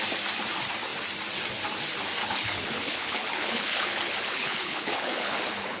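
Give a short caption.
A large volume of water pouring in a steady stream from a tipped cement mixer drum, splashing over a seated man and onto the ground.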